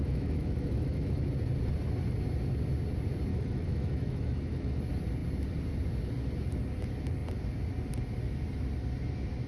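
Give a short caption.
Inside the cabin of a Boeing 787-9 on its takeoff roll: a loud, steady, deep rumble from the engines at takeoff power and the wheels on the runway, with a few faint clicks.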